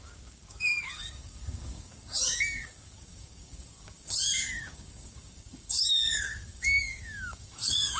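Two-week-old kittens mewing: about six short, high-pitched mews, several falling in pitch, the loudest about two-thirds of the way through.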